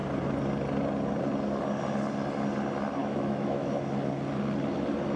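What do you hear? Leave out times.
Agusta A109E Power twin-engine helicopter running with its main rotor turning as it taxis: a loud, steady mix of rotor beat and turbine roar.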